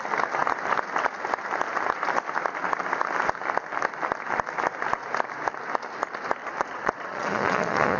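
Audience applauding; the clapping thins out near the end.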